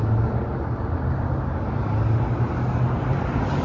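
Steady rumble of road traffic from cars passing on a busy street, with a hiss swelling near the end as a vehicle goes by.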